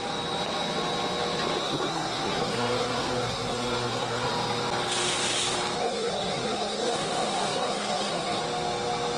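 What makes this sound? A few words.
machine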